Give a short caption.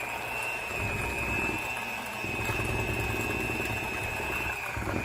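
Electric hand mixer running steadily, its beaters working through thick cream cheese batter, with a constant high motor whine.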